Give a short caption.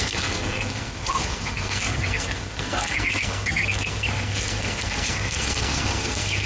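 Ducklings and chicks peeping faintly: short high cheeps, scattered and sometimes in quick little runs.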